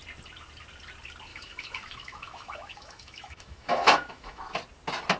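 Water trickling and dripping in faint scattered ticks, then two short, louder handling sounds about four and five seconds in.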